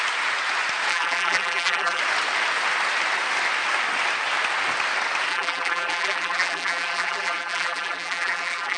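A large audience applauding: dense, steady clapping that eases off slightly near the end.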